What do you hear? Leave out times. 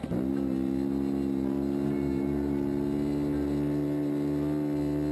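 RC model airplane's nitro glow engine idling unevenly.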